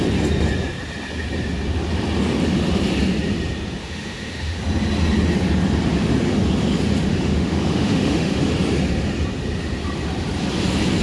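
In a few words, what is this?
freight train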